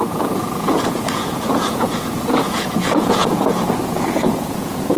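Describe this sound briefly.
Irregular knocks, clicks and creaks of a bamboo platform's frame and slatted floor being climbed over and walked on.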